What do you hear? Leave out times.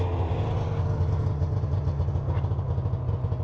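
2001 Ski-Doo Skandic super wide track snowmobile's 500F engine running hard under load in low gear, dragging a heavy log up a steep hill. The engine note wavers up and down.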